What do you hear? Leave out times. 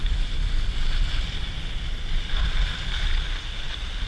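Wind rumbling on the microphone of a skier's camera moving downhill, over a hiss of skis sliding and scraping on packed snow that swells a few times.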